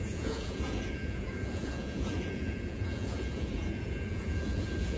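Loaded coke hopper cars rolling past on the rails: a steady, heavy rumble of wheels on track, with a faint steady high tone.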